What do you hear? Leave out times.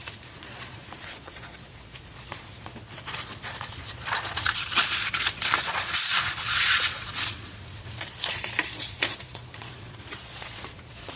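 Paper pages, pockets and tucked-in cards of a thick handmade junk journal rustling as they are flipped and handled.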